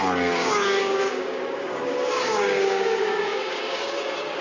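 Racing motorcycle engines at high revs, one dropping sharply in pitch at the start and another doing the same around two and a half seconds in, over a steady engine note.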